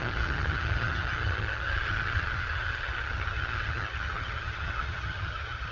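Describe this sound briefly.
Wind rushing over a helmet-mounted camera's microphone, with a low rumble, mixed with the steady hiss of drift trike wheels rolling and sliding on asphalt during a fast downhill run.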